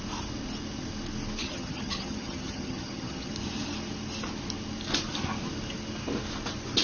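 Pencil scratching over sketchbook paper in short, irregular strokes, faint, with a couple of sharper taps of the lead partway through.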